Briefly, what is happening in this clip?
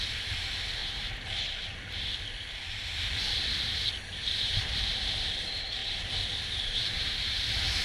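Skis running over snow: a steady hiss with low wind rumble on the camera's microphone and a few scattered clicks.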